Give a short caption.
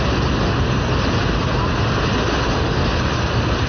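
Steady low rumble and hiss of a tour boat under way, heard from its open deck, with wind on the microphone.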